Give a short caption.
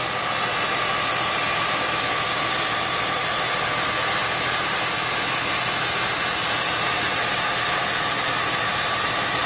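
Excavator-mounted EX-Drill 400 top-hammer rock drill on T45 rods drilling into rock: a loud, steady mechanical din.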